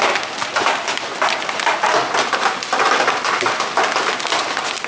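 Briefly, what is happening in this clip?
Large hailstones pelting down hard.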